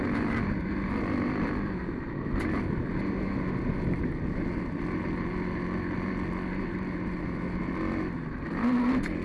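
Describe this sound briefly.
Vehicle engine heard from an onboard camera, revving up and easing off again and again under a rumble of wind and ground noise.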